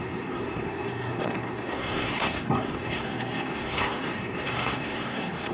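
Plastic-wrapped metal llanera being set down on a perforated aluminium steamer rack: the plastic film crinkles and rustles, with a sharp metal clink a little under two and a half seconds in and a lighter click near the end.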